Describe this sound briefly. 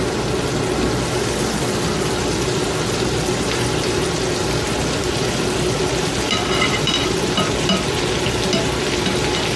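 Pancakes frying in melted butter in a nonstick skillet: a steady sizzle.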